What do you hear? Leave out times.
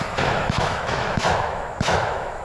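Wind rumbling on the microphone with a few scattered sharp clicks.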